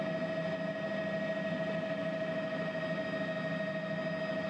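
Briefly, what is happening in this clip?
Helicopter engine and rotor noise heard from inside the cabin while descending to land: a steady loud drone with a constant high whine.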